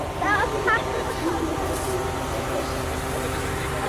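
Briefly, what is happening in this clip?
Indistinct voices over steady car engine noise.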